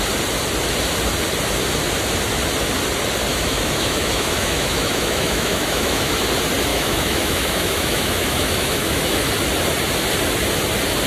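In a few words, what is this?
dam spillway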